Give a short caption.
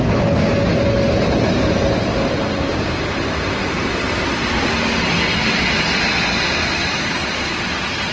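SJ Rc electric locomotive hauling an InterCity train of passenger coaches past a station platform, steel wheels rolling on the rails.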